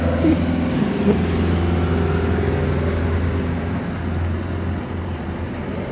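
Road traffic: a motor vehicle engine running with a steady low hum, easing off slightly toward the end. Two short sliding squeaks come about half a second and one and a half seconds in.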